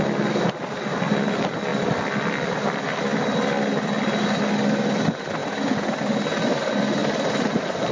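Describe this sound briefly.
Rescue helicopter hovering low and setting down on a snowy slope: a steady turbine whine over the beat of the main rotor, with heavy rushing rotor-wash noise throughout.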